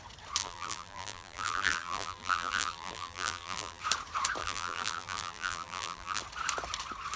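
A skipping rope turned fast through side swings and crosses: it whirs through the air and taps the paving in a steady rhythm, about three taps a second.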